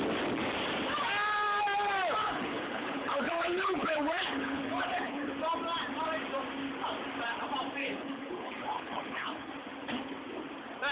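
Log flume boat running through water, a loud, steady rush of noise throughout. A long held note sounds about one and a half seconds in, brief voices come around three and a half seconds in, and a steady low hum runs through the middle.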